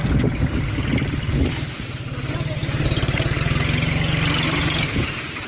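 Fiat 54C tractor's diesel engine running steadily under load, pulling a disc plough through dry field soil. Its level dips briefly about five seconds in.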